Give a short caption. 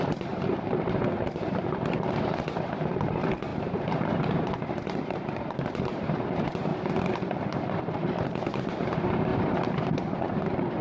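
Many fireworks and firecrackers going off at once across a city, a dense, unbroken crackle of overlapping bangs with no pause.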